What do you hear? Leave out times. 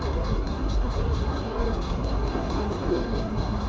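A Union Pacific coal train's string of hopper cars rolling past at a grade crossing: a loud, steady rumble of steel wheels on the rails that does not let up.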